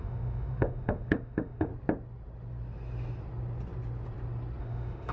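Knuckles knocking on a panelled front door: six quick raps, about four a second, starting about a second in, over a steady low hum. A single click follows near the end.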